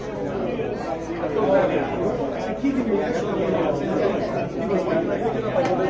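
Crowd chatter: many overlapping voices in a busy indoor hall, with no single voice standing out.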